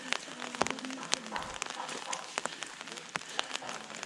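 Light rain falling on an umbrella overhead: many irregular sharp drop taps over a steady hiss of rain.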